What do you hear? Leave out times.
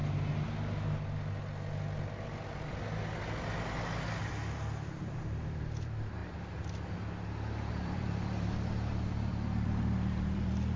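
Town-street traffic: car engines running at low speed.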